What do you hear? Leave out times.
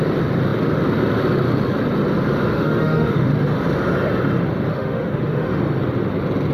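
Motorcycle ridden slowly through dense traffic, heard from on the bike: a steady rumble of its engine mixed with the noise of the surrounding cars and motorbikes.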